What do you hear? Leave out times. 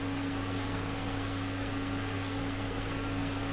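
Steady low electrical hum with a constant hiss, no distinct events.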